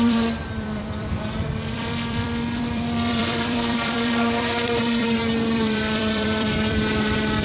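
OMP Hobby M1 mini RC helicopter in flight, its dual brushless direct-drive motors and rotors making a steady buzzing whine with a thin high tone above it. It grows louder from about two and a half seconds in as the helicopter comes down close and hovers just above the grass.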